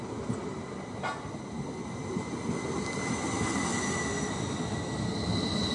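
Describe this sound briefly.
Electric multiple-unit train moving along the platform.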